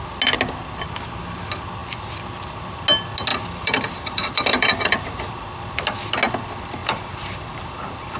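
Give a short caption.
Hand tools clinking and knocking against metal parts deep in a car's engine bay, as irregular sharp clicks with small clusters of quick taps.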